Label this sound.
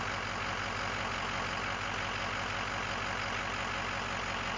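diesel engine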